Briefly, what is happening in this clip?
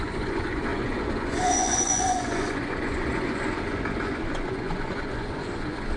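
Steam whistle of a small gas-fired live-steam garden-railway locomotive.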